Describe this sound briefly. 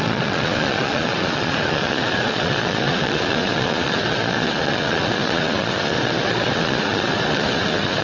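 Muddy floodwater of a river in flash flood rushing past as a steady, unbroken torrent.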